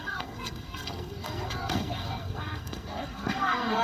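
A volleyball being struck, one sharp smack about two seconds in and a weaker knock near the end, over continual chatter and calls from spectators and players.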